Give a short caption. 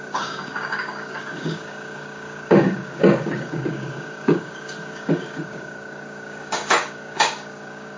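Glass wine bottles knocking and clinking against a plywood filler stand as they are handled and set in place.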